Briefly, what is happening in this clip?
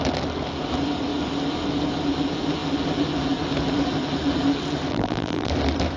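Steady wind rush and tyre hum from riding a road bike at speed, picked up by a bike-mounted action camera.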